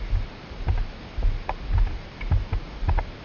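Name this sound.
footsteps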